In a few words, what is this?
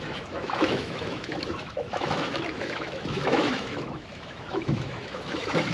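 boat hull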